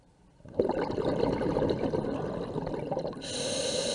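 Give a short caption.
Scuba diver breathing through a regulator underwater: three long bubbling exhalations, with short hissing inhalations through the regulator between them.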